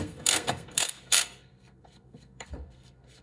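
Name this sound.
ratchet wrench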